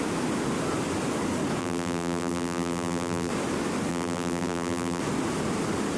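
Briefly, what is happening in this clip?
Steady rushing of a large whitewater rapid, Bull Sluice on the Chattooga River, heard close up.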